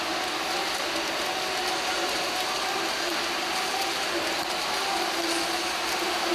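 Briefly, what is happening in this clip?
Steady crowd din of spectators cheering in an indoor pool hall during a swimming race, with scattered sharp clicks of clapping or noisemakers.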